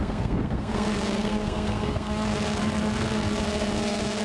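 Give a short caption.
DJI Phantom 2 quadcopter's motors and propellers buzzing steadily in flight, heard from the camera on board.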